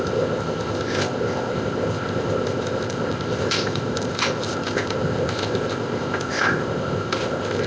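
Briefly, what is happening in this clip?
Aluminium foil crinkling and crackling in the fingers as it is pinched and folded, in scattered small clicks.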